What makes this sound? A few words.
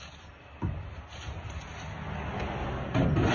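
scraper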